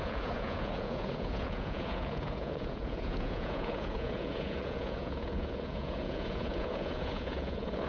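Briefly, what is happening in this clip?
Single-engine turbine helicopter of the AS350 Écureuil type running close by, its rotor and turbine noise loud and steady as it hovers low and settles onto the pad.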